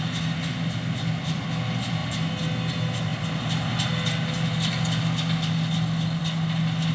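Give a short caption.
John Deere 2058 combine harvester running while cutting wheat, a steady low mechanical hum of engine and threshing gear.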